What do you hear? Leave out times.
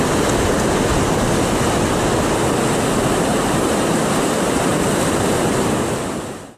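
Whitewater rapids rushing in a loud, steady wash close to the microphone.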